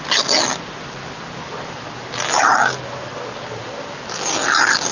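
Three short bursts of crinkling and rustling from stiff, wet leaf strips as they are handled and pressed around the legs, about two seconds apart.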